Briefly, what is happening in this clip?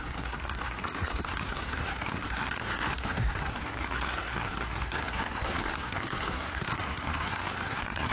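Steady rain falling, an even hiss.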